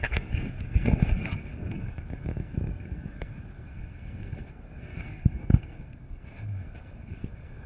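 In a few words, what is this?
wind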